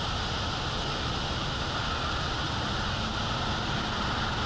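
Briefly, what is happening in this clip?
Steady evening insect chorus, several unbroken high buzzing bands, over a low rumble of outdoor microphone noise.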